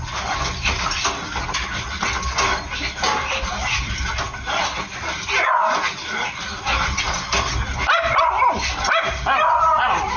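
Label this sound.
puppy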